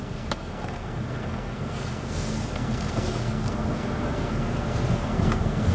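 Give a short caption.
A moving vehicle's steady low engine hum and road noise, growing gradually louder, with a couple of faint clicks.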